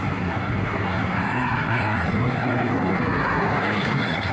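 Steady noise of road traffic, with no distinct events.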